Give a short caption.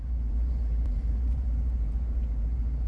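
Steady low rumble of a car driving, heard from inside the cabin.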